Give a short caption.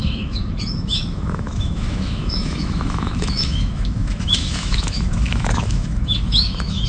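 Ginger cat purring steadily as it is stroked, a low rumble, with small birds chirping briefly and repeatedly in the background.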